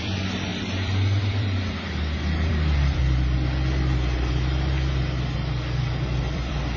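Intercity bus's diesel engine pulling past and away uphill under a steady hiss. About one and a half seconds in, the engine note drops to a lower pitch and holds there.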